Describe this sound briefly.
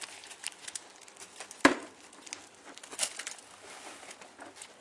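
Armour being put on: rustling of a quilted padded jacket and clinking and clattering of a dark plated armour vest pulled on over the head.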